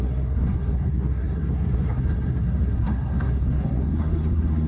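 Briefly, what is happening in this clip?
The engine of a 1971 VW Beetle, an air-cooled flat-four, running steadily at low speed, heard from inside the cabin.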